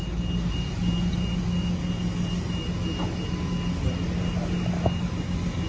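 A mobile crane's engine running steadily under load as it lifts a heavy steel sculpture, a constant low drone with a thin high whine above it.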